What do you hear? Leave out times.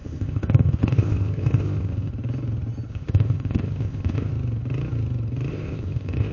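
Honda CG 125 single-cylinder four-stroke engine running steadily after a top overhaul with new piston rings and head work.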